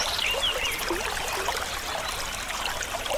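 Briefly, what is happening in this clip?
Small birds twittering in three long bouts of rapid, high chirps over a faint steady hiss.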